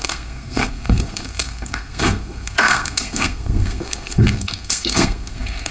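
Hands kneading and stretching a large lump of fluffy slime, giving irregular sticky crackles and pops, with the loudest snaps about two and a half seconds in.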